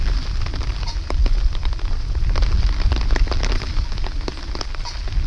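Rain pattering in irregular sharp drops, over a heavy, uneven rumble of wind buffeting the microphone.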